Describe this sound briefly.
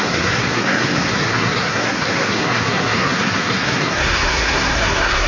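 A clear river flowing over stones: a steady rush of water.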